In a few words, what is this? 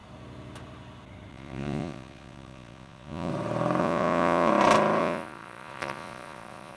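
car engine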